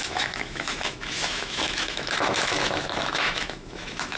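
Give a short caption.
Frosted plastic tool-kit bag crinkling and rustling in the hands as it is opened and handled, a rapid irregular run of crackles.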